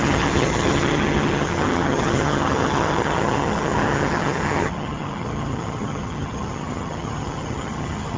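City street traffic noise, with a car driving past close by; a little past halfway the noise drops abruptly to a quieter, steady traffic hum.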